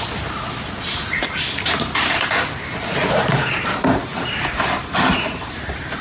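Irregular rustles, clicks and knocks of paper and cardboard packaging being handled as a box is opened, with one sharp knock about three and a half seconds in.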